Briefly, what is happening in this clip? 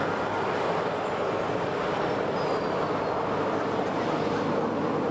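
Airbus A320's CFM56 turbofan engines running at low taxi thrust as the airliner rolls slowly along the taxiway: a steady jet engine noise with no change in level.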